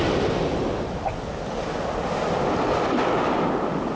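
Sea waves breaking and washing up a pebble beach, with wind buffeting the microphone. Two short tonal blips stand out, about a second in and about three seconds in.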